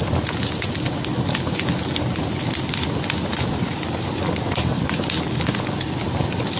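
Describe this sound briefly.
Split wood logs burning in a fireplace: a faint low rush of flame under frequent, irregular sharp crackles and pops from the burning wood.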